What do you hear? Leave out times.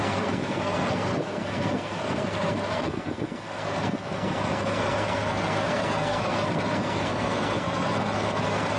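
Engine and road noise inside a vintage car cruising at highway speed.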